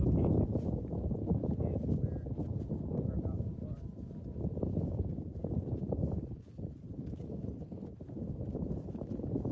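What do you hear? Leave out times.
Footsteps walking across a dry, stubbly field, under a low, rising-and-falling rumble of wind on the microphone.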